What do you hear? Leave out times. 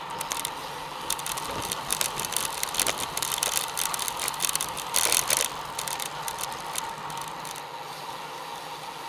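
Road bicycles riding on asphalt, heard from a camera mounted on one of the bikes.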